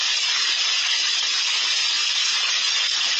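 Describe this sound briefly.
Steady, even hiss of water churning in a small backyard pond, stirred by a fountain or aerator.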